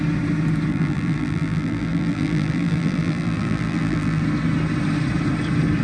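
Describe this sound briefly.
Rice combine harvester's engine running steadily, a constant low hum.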